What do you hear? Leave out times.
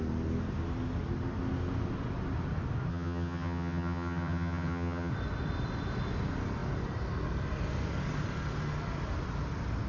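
Busy street traffic: cars and motor scooters pass close by in a steady rumble.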